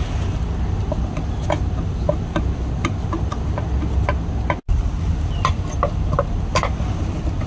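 Flat-blade screwdriver working small screws on a 1959 Chevrolet speedometer head's metal housing, giving scattered light metallic clicks and ticks, a few louder ones about five and a half to six and a half seconds in.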